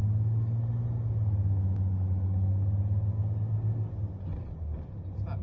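1993 Ford F-150's 4.9-litre straight-six engine heard from inside the cab while driving. The engine note climbs in the first half-second as the truck pulls away, holds steady, then drops about four seconds in.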